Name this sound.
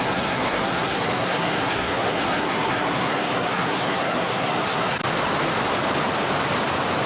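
river rapids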